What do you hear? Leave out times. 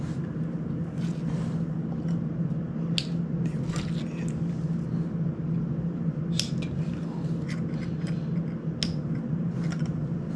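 Scattered small clicks and taps of an FPV cinewhoop drone's plastic frame, camera mount and parts being handled and fitted by hand, over a steady low hum.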